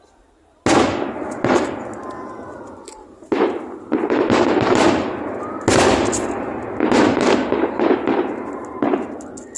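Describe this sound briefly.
Aerial firework shells bursting in a display: about eighteen sharp booms at irregular intervals, some in quick clusters, each trailing off in a long echoing rumble.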